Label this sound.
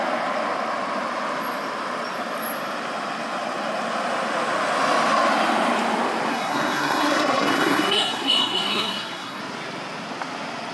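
traffic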